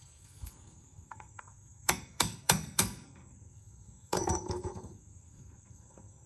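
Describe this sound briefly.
Four sharp hammer taps in quick succession, knocking at the small pin that holds the shift linkage in an outboard's lower unit.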